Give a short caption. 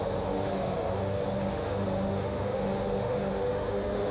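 Walk-behind rotary lawn mower's small petrol engine running steadily at a constant speed while cutting grass, a loud, even engine drone.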